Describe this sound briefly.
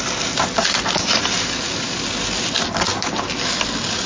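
Masking tape being peeled off watercolour paper and crumpled in the hand: short, irregular crackles and rustles, some sharper than others.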